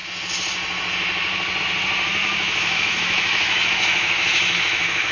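A machine engine running steadily at a constant speed, with a steady high whine over its hum.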